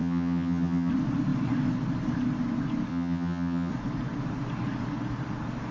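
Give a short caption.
Steady low rumbling drone, slowly fading.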